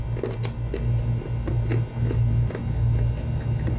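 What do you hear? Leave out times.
Crisp biting and chewing of raw green mango slices.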